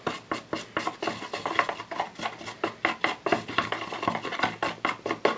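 A utensil stirring and scraping a paste of green and yellow cosmetic clay in a white plastic tub, with about four quick clicks and scrapes a second.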